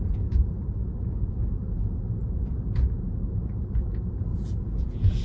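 Steady low road and tyre rumble inside the cabin of a moving Tesla Model 3, an electric car with no engine note, with a few faint ticks.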